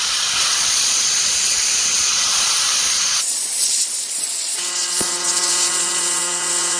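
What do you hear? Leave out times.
Spray paint hissing steadily as it is sprayed onto a model car body.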